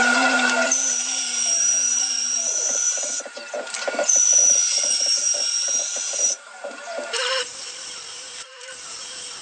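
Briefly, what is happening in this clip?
Bandsaw resawing a walnut board on edge: the motor and blade run with a steady high whine while the blade cuts through the wood. The sound changes abruptly several times.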